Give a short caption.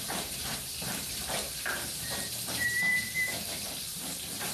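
Tempeh frying in oil in an aluminium wok.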